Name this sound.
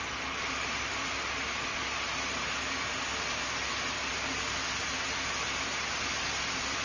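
hiss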